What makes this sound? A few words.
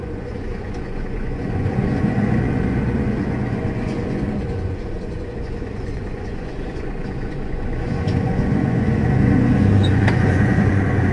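bus engine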